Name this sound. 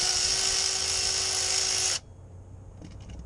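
power tool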